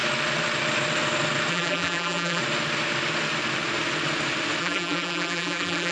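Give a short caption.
DCB performance boat's engines running at high speed under a dense rush of wind and water, heard from the open cockpit. The engine drone falls slowly in pitch as the boat slows from about 148 to about 104 mph.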